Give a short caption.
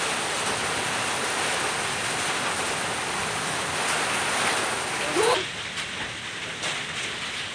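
Steady hiss of heavy rain.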